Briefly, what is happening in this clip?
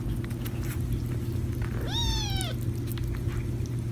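Young kittens meowing.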